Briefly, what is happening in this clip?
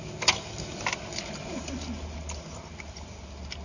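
Eating sounds: chewing with scattered clicks, crinkles and scrapes of food packaging over a steady low hum, ending in a burp.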